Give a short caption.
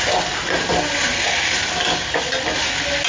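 Steel spoon stirring diced potatoes in a metal pot, scraping and clinking against the pan at irregular moments, over a steady sizzle of the potatoes frying in oil.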